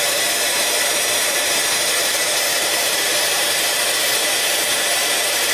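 A small handheld craft heat tool runs steadily, its fan blowing hot air onto plastic heat-shrink tubing to shrink it.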